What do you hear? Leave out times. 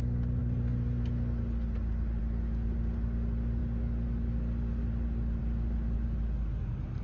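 Car engine running with tyre and road noise on a snow-covered road, heard from inside the cabin.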